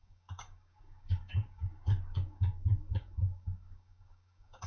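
Computer mouse clicking: a run of quick clicks with low knocks, about four a second, starting about a second in, with a last click near the end.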